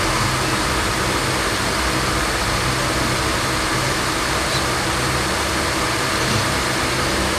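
Electric pedestal fan running, a steady, even hiss with a faint low hum beneath it.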